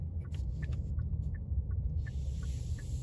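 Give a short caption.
Low steady rumble of a car cabin while the car moves slowly.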